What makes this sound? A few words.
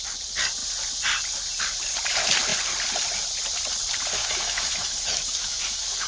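dog splashing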